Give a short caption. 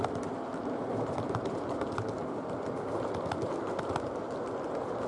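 O gauge three-rail model freight train rolling past, its box cars' metal wheels on the rails making a steady rumble with scattered clicks over the track joints.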